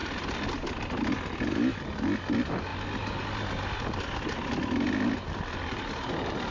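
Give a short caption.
Husqvarna dirt bike engine heard from on board, revving up and down continuously with the throttle as it rides a twisting trail.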